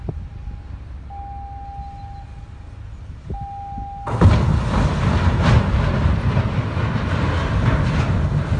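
Two steel-hulled cargo ships colliding: about halfway through, a sudden loud crunching and grinding of hull against hull that goes on with scattered sharp cracks. Before it, a steady high tone sounds three times over a low rumble.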